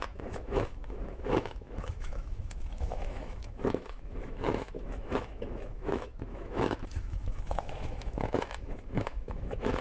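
Shaved ice crunching between the teeth as spoonfuls are bitten, a run of crisp crackling crunches coming irregularly, about two a second.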